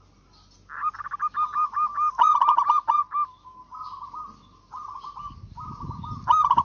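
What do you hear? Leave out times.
Zebra dove (perkutut) cooing in repeated bouts.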